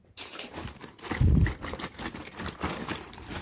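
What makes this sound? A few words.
plastic bag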